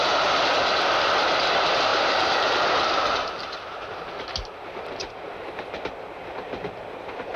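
Steam locomotive running past: its whistle cuts off just as it starts, then a loud rush of steam and running gear for about four seconds. The sound then drops to the quieter running of the train heard inside a carriage, with faint clicks of the wheels.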